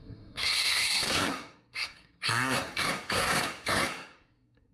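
Ridgid GEN5X 18-volt brushless cordless impact driver driving a screw into a wooden board in several trigger pulls: a first run of about a second with the pitch rising, then a quick blip and four shorter bursts, stopping about a second before the end.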